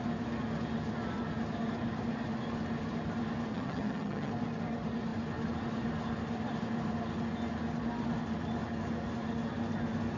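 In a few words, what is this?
electric motor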